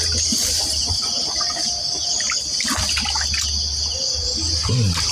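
Steady high-pitched insect chirring, with a few faint clicks and rustles of grass and a fish trap being handled, two sharp clicks about halfway through.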